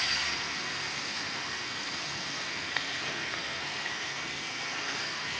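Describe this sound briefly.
Vertical band saws running steadily.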